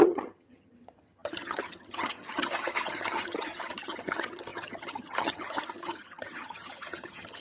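Water splashing and sloshing as a hand scrubs and swishes a small plastic toy bus through a basin of foamy soapy water, continuous from about one and a half seconds in. Before it, a single sharp knock.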